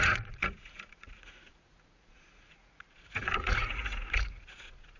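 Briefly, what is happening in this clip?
Onboard sound of a Traxxas RC car driving through snow: the drivetrain and tyres churning, with a dense rattle from the chassis over rough ground.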